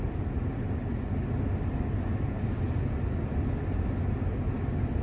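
A car's engine idling, heard from inside the cabin as a steady low rumble.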